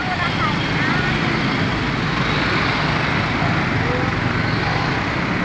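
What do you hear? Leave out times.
Steady road noise from a motorcycle riding through congested street traffic: its engine running.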